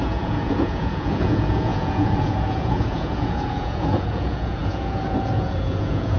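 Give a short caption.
Interior running noise of a JR 223 series 2000 motor car with a Toshiba IGBT inverter: a steady low rumble under a whine from the traction motors and inverter that falls slowly in pitch as the train slows for its next stop. A few sharp clicks stand out over it.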